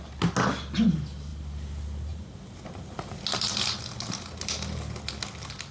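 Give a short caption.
Cereal packaging crinkling and rustling in a few short bursts, with light clicks and knocks as it is handled.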